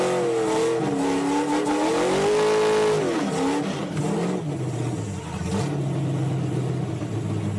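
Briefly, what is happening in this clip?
Mud bogger's engine revving hard at high rpm, its pitch wavering up and down.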